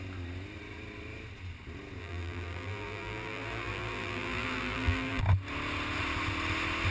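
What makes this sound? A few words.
motorcycle engine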